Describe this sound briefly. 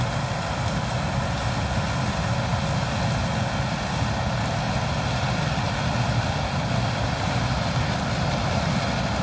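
Heavy diesel harvest machinery running steadily.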